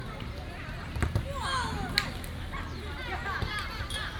Ziqiang Elementary School, Zhonghe District - In the playground
Many people In the playground, sound of the birds, Child
Zhonghe District, New Taipei City, Taiwan, 30 April, 17:35